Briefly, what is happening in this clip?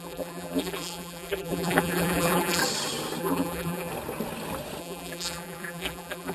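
Underwater sound of scuba breathing through a regulator.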